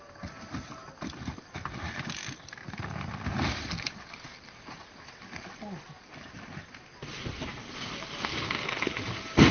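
Rustling, scuffing and knocking as a heavy sack of corn cobs in a woven basket is carried up into a wooden truck bed, with a louder knock near the end as the load comes down onto the boards.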